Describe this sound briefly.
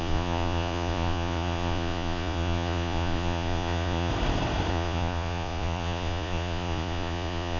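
Enduro motorcycle engine running at a steady road cruise, with a heavy rumble of wind and road noise on the microphone.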